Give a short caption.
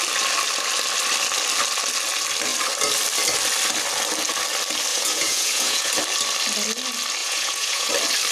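Chopped onions and curry leaves sizzling loudly as they hit hot tempering oil in a pressure cooker, stirred with a steel ladle that clicks and scrapes against the pot.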